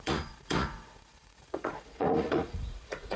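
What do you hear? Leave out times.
Hammer blows on a wooden block held against a brass sheet clamped in a bench vise.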